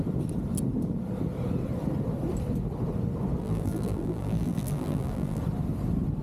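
Strong sea wind buffeting the microphone as a steady rumble, with a few light clinks of metal climbing gear against the steel ladder.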